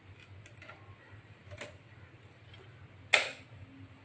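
Light clicks and handling knocks from a pistol-grip RC transmitter and a wooden RC boat hull being handled, with one sharp, loud hard clack about three and a half seconds in.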